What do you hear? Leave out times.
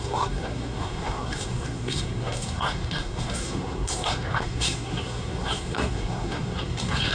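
Close-up chewing and crunching of breaded fried fish and crinkle-cut fries.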